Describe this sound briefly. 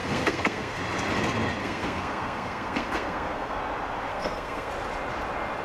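Electric commuter train passing close by a level crossing.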